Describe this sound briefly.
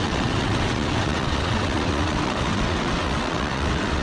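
City bus engine running close by, a steady low rumble over general road traffic.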